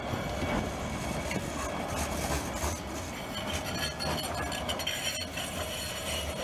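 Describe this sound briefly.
NJ Transit articulated light rail trams rolling past on street track, a steady rumble of wheels on rails that grows louder.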